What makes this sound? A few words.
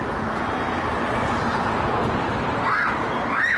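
firecrackers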